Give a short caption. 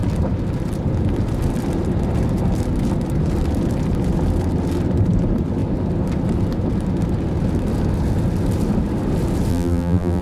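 Steady rumble of a car driving in rain, with road and wind noise and rain on the vehicle.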